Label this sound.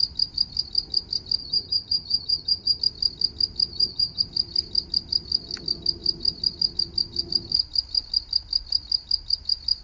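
cricket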